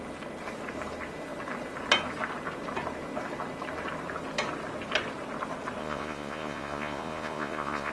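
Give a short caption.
Thick soy-based braising sauce bubbling steadily in a stainless steel pan over a portable gas burner, with a few sharp clicks of a wooden spoon and metal fork knocking the pan as the braised chicken and noodles are stirred.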